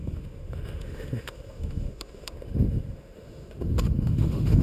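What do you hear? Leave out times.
Low rumble of air and handling noise on the plane-mounted GoPro's microphone as the foam plane is held and turned by hand, with scattered small clicks and knocks.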